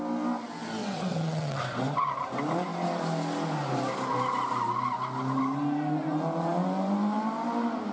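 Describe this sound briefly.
Rally hatchback's engine revving hard and falling back again and again as the car accelerates and brakes between slalom cones, with tyre squeal in the turns.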